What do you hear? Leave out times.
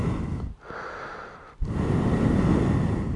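A person breathing heavily close to the microphone: three long, noisy breaths with short pauses between them.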